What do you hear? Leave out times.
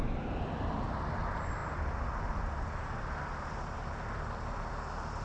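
A few sharp clicks and knocks as the van's door and driver's seat are handled.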